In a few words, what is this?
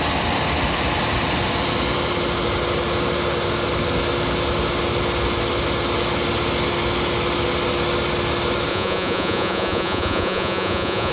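slurry spreader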